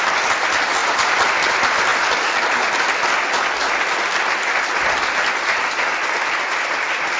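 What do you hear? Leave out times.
Audience applauding.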